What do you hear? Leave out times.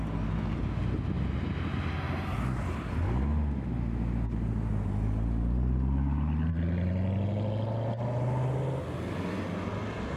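Chevrolet Corvette V8 accelerating hard, its pitch climbing steeply, dropping at each gear change and climbing again, over and over. Loud throughout.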